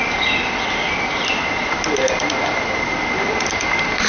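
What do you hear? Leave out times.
Socket ratchet clicking in short runs of quick, evenly spaced clicks as a bolt is turned.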